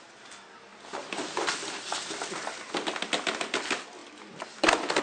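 Dry leaves rustling and crackling as they are handled in plastic trays, with one louder knock near the end as a tray is moved.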